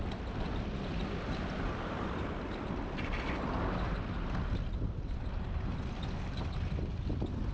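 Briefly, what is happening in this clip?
Wind buffeting the microphone over steady road and traffic rumble from a moving vehicle on a city street.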